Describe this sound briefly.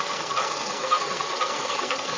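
Black straight-stitch sewing machine running steadily as fabric is fed under the needle.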